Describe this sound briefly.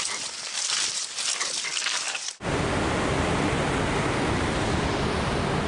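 A bicycle rolling along a dirt path covered in dry fallen leaves, with crackling and rattling of leaves and small clicks close by the rear wheel.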